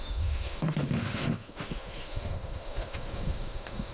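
Steady high-pitched chirring of insects, with a cluster of sharp knocks and thumps about a second in over low rumbling handling noise.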